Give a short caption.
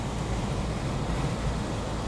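Steady road noise heard from inside a moving vehicle on a rain-wet highway: tyres on the wet surface and the engine, a constant low rumble with a hiss over it.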